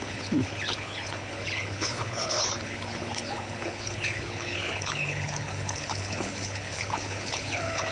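Wet chewing and lip-smacking on boiled beef skin and tendon, heard as scattered short clicks, with a few short bird calls in the background.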